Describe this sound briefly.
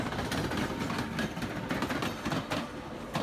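Passenger train passing close by, its wheels clicking rapidly over the rail joints.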